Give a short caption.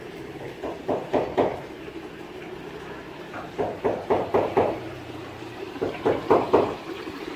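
Water running and splashing into a garden koi pond: a steady rush that grows slightly louder.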